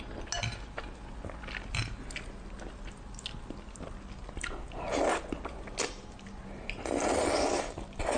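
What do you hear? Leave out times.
Close-up eating sounds of spicy noodles.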